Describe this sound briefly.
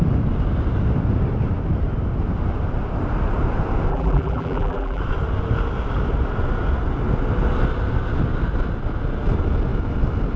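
Steady wind rush over the microphone mixed with the Yamaha Aerox scooter's engine, running with its stock muffler, held at a steady cruising speed.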